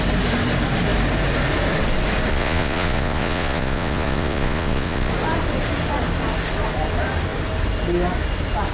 朝陽市場, Taoyuan City - Old traditional market
Walking in the Old traditional market, traffic sound